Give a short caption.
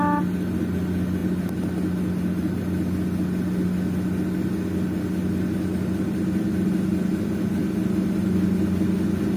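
Diesel engines of loaded logging trucks running steadily.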